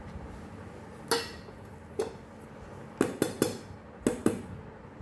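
Upturned metal cake tin knocked and clanked against a ceramic plate, about seven sharp knocks with a short ring, several in quick succession in the middle. The knocks loosen the baked cake so that it drops out of the tin onto the plate.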